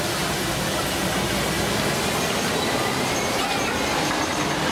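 Open-sided safari truck driving over a rough, bumpy dirt track: a steady rumble of engine and road noise heard from inside the vehicle.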